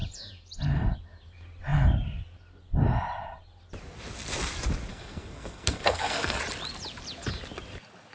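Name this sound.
footsteps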